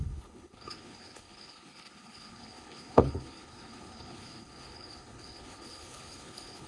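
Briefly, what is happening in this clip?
Insects chirring steadily in a high, even pulse, with a few sharp knocks as ingredients and utensils go into a metal cooking pot.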